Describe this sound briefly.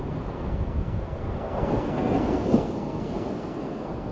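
Ocean waves surging and washing over coastal rocks, with wind buffeting the microphone.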